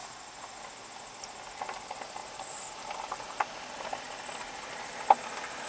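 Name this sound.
ambience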